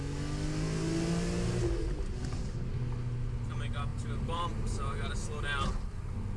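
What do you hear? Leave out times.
BMW E46 M3's S54 straight-six, with catless headers and an aftermarket muffler, heard from inside the cabin accelerating hard through the six-speed manual.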